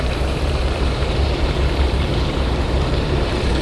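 Steady low background rumble with a faint, even hum and no distinct events.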